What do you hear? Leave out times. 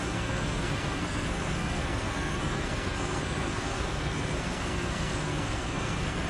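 Steady, loud din of a ship's engine room: machinery running continuously with a low hum under a broad hiss.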